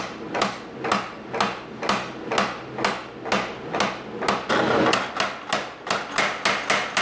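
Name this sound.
power hammer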